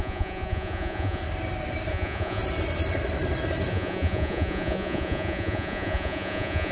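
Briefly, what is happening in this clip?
BNSF freight train with its diesel locomotives, a Tier 4 combination, approaching and passing.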